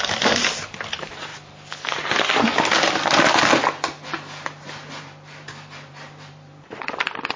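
Flour bag crinkling and rustling in two bursts as flour is poured out to be weighed, followed by a few light clicks of kitchen handling near the end.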